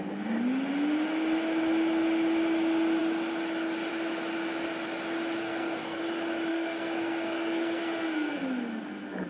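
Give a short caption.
Oster Versa 1400-watt blender milling dry rice into flour.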